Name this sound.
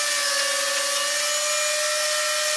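jointer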